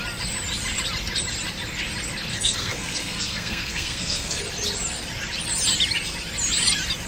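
A large flock of ground-feeding songbirds calling together: a constant, overlapping chatter of short chirps and whistles, some sliding up in pitch, over a steady background hiss.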